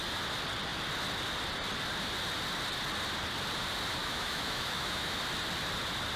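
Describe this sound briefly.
RC P-51D Mustang model heard from its onboard camera: heavy wind rush over the microphone with the steady high whine of its brushless electric motor and propeller at flying speed.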